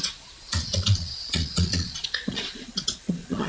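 Typing on a computer keyboard, with mouse clicks: a run of irregular, light key taps.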